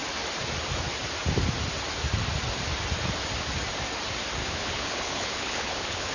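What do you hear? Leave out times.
Waterfall pouring steadily into a plunge pool, a dense, even rush of falling water.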